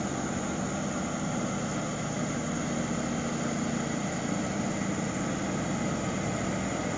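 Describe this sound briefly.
Road traffic noise with a vehicle sweeping past. After a sudden cut, a heavy truck's diesel engine grows louder as the multi-axle Scania R580 prime mover, a V8, comes up the road toward the listener with its escort.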